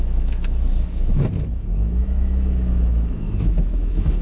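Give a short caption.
Small car driving on city streets, heard from inside the cabin: a steady low engine and road rumble.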